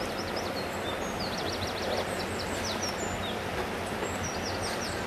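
A small songbird singing in quick runs of short, high chirps over a steady outdoor background hiss and rumble.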